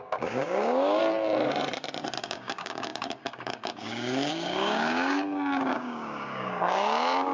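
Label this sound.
car exhaust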